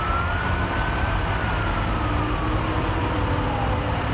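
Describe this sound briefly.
Emergency vehicle siren wailing in one slow rise and fall of pitch over a steady low rumble.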